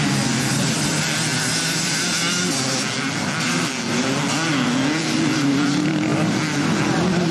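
Several motocross dirt bikes racing together, their engines revving up and down as the pack rides through the corner.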